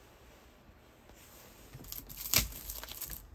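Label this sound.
straw wrapper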